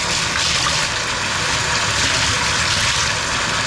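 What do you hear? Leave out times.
A few light knocks and rubs.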